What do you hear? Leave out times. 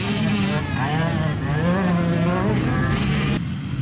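Enduro dirt-bike engines revving, their pitch rising and falling over and over as the bikes are ridden on the course.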